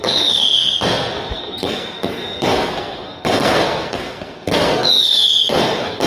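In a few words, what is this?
fireworks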